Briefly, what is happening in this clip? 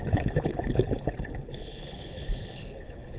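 Scuba regulator breathing underwater: exhaled air bubbles rumbling and gurgling.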